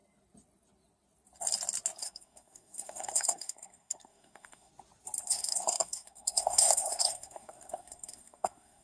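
Dry cat treats rattling and clinking inside a hollow plastic treat ball as a cat paws and rolls it over a tile floor. The rattle comes in several bursts, then dies down to a few faint clicks near the end.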